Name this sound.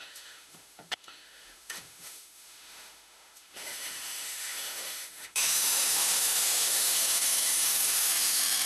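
hammer and anvil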